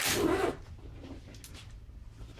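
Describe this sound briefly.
Sharp metallic clicks and clacks of a Luvo LA-15 9×19 mm AR-style carbine being handled, its action worked as it is unloaded and shown clear.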